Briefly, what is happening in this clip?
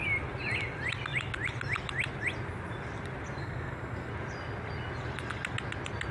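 A lure noise made to coax coyote pups out from their den under a shed.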